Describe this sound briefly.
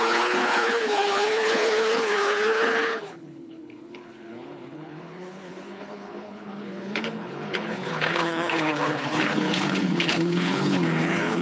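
Racing engines on an autocross dirt track. An autocross buggy's engine revs hard, its pitch climbing and falling with throttle and gear changes.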